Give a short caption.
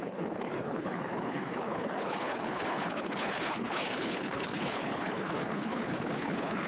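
Loud, steady wind buffeting the phone's microphone.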